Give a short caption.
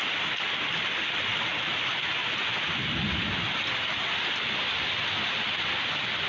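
Steady hiss of light rain falling on a garden, with low rolls of thunder.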